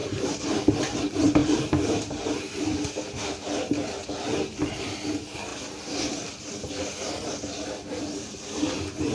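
Whiteboard being wiped clean with a duster: repeated back-and-forth rubbing strokes across the board's surface.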